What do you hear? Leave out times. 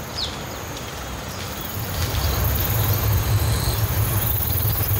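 Rural outdoor ambience.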